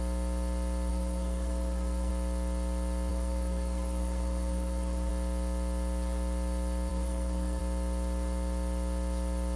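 Steady low electrical hum with a faint hiss under it, unchanging throughout: mains hum in the room's microphone and sound system.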